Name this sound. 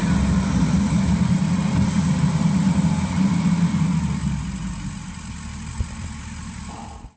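track loader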